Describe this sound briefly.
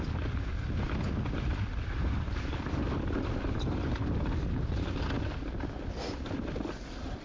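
Riding noise from a Cube 29-inch mountain bike on a wet trail: tyres running over the ground.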